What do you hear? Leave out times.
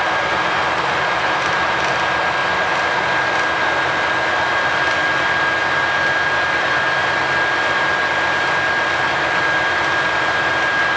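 Volvo B9TL double-decker bus with its 9.4-litre six-cylinder diesel pulling hard at steady motorway speed, heard inside on the upper deck. A loud, unchanging drone of engine, drivetrain, tyres and wind, with a steady high whine over it.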